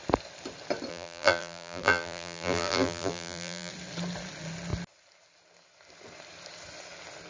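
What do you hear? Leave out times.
A steel spoon stirring chickpeas in an aluminium pressure cooker pot, knocking and scraping against the metal now and then.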